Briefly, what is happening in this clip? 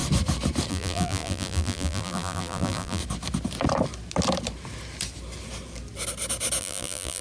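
Wax crayon rubbing back and forth on paper in quick, continuous strokes while colouring in a drawing.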